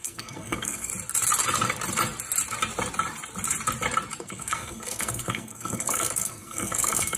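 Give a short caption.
Hand-cranked metal meat grinder turning while dry spaghetti is fed into it: a dense, continuous crackling and snapping as the auger crushes the hard pasta, with metallic clinking and rattling from the grinder.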